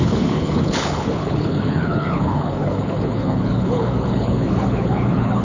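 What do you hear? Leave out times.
Outdoor ambience from a field microphone.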